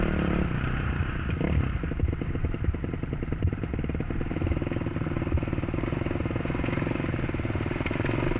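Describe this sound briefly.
Dirt bike engine running as the bike is ridden over a rocky riverbed, heard from the rider's helmet.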